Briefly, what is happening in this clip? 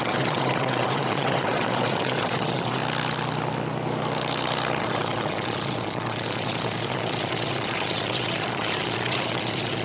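Supermarine Spitfire Mk IX's Rolls-Royce Merlin V12 engine running at low taxiing power, a steady drone with propeller rush, growing gradually fainter as the aircraft taxis away.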